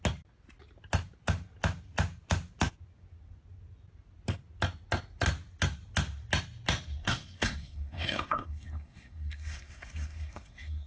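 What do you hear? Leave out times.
A small hammer striking a metal collar on a stick broom to clamp the bristle bundle to the handle, metal on metal. Sharp rapid strikes come in quick runs.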